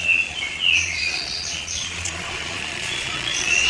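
Birds chirping in the background, short sliding calls throughout, then a quick run of repeated chirps near the end.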